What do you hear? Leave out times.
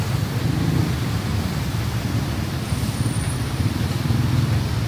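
City street traffic.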